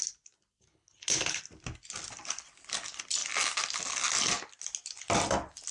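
Action-figure blister packaging, a cardboard card with a plastic bubble, being slit and torn open. Irregular bursts of crinkling and tearing, the longest a little past the middle.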